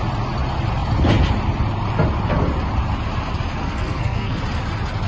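Diesel engine of an International 7400 dump truck idling steadily, a constant low rumble, with two brief rushes of noise about a second and two and a half seconds in.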